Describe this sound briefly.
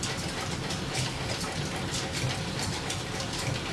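Belt-driven antique lathe and overhead line shaft running, with flat leather belts and gears making a steady, dense, rapid clatter.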